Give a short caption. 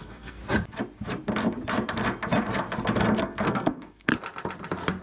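Hands working on car seat parts.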